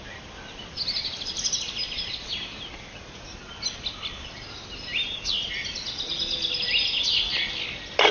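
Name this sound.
birds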